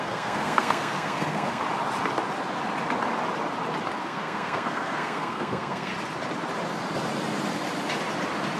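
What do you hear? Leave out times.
Steady rush of road traffic crossing the Forth Road Bridge.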